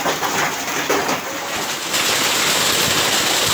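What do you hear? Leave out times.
Hailstorm: hail and heavy rain falling on pavement and parked motorbikes, a dense steady hiss full of small hits.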